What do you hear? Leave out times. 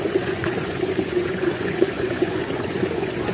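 Water trickling and babbling in a steady small flow.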